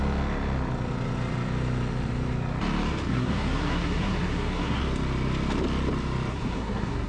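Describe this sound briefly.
ATV engine running while riding.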